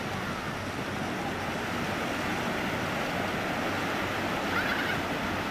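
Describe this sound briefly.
Steady wash of sea surf on a beach, mixed with wind buffeting the camcorder microphone.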